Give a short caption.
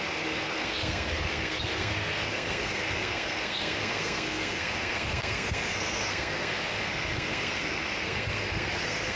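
Woodland ambience.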